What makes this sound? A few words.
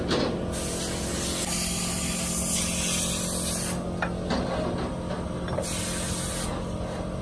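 bearing cap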